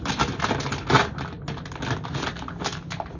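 Resealable plastic candy bag being opened and handled: a rapid run of crinkling crackles that stops just before the end.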